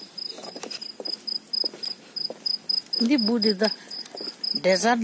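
A cricket chirping in a steady rapid series of short high pulses. A person's voice breaks in briefly twice, about three and five seconds in.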